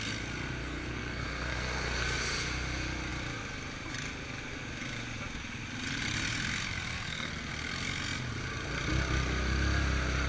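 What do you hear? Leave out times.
ATV engine running steadily on the trail.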